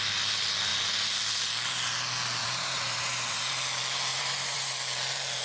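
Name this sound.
tractor engine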